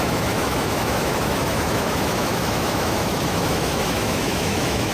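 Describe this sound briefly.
Rushing water of a fast rocky stream running over boulders and small rapids, a steady, even rush with no change throughout.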